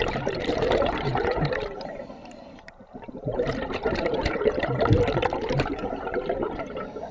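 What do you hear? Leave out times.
Scuba diver breathing underwater through a regulator.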